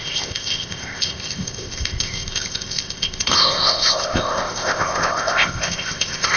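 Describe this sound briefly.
Freshly lit wood fire crackling, still in flames and not yet burned down to coals.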